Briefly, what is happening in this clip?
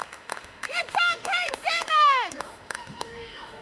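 Basketball game in a gym: a ball bouncing on the hardwood floor amid spectators' voices.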